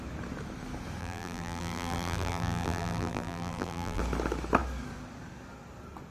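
Cardboard smartphone retail box being handled as its outer sleeve is slid off the inner box: a cluster of scrapes, taps and clicks, with one sharp snap about four and a half seconds in and another tap near the end. A low rumble, like road traffic, runs underneath, swelling in the middle.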